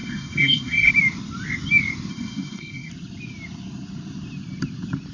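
A small bird chirping in short, bright notes: a quick cluster in the first two seconds and two more about three seconds in, over a steady low background rumble.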